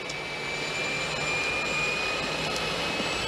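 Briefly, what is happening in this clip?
Twin-engine light airplane's engines running up: a steady rush of engine noise that grows louder, with a high whine slowly rising in pitch.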